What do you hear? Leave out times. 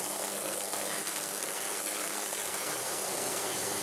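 MD 500-type light turbine helicopter running close by at power, a steady turbine whine and rotor noise as it lifts off and hovers.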